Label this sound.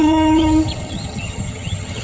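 train horn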